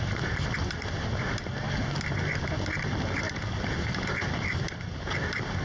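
Footfalls of a crowd of runners on an asphalt road, heard as irregular sharp taps a few tenths of a second apart over a steady low rumble from a camera carried along at a run.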